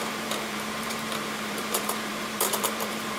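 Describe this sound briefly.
Irregular sharp clicks and metal clinks from a screwdriver and small steel parts being undone and set down, as the spring-loaded screws and brackets come off an IBM z9 processor module's copper cold plate. A steady hum runs under them throughout.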